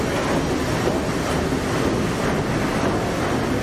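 Loud, steady machinery noise in the engine room of a Liberty ship running at full speed under its triple-expansion steam engine, a dense rumbling clatter with no pauses.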